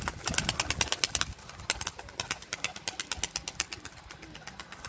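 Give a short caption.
A tumbler pigeon taking off, its wings beating in a fast, even run of flaps.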